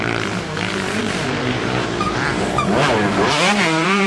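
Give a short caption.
Off-road motorcycle engines revving up and down as several dirt bikes pass one after another, the pitch rising and falling with each throttle change, sometimes overlapping.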